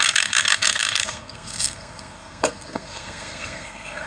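Hand-turned pepper mill grinding peppercorns: a fast, even rasping ratchet of about eight clicks a second that stops a little over a second in. A single sharp click follows about two and a half seconds in.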